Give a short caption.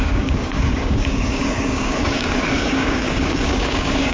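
Mountain bike rolling over a rocky dirt trail: tyre noise with scattered clicks and rattles and a steady hum, over a deep wind rumble on the microphone.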